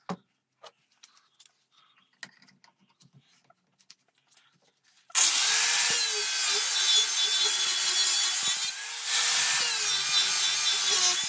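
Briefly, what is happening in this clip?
Angle grinder grinding a steel dagger blade, a steady harsh grinding with a high whine.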